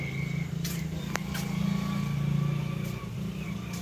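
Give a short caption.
A motor vehicle engine going by close at hand.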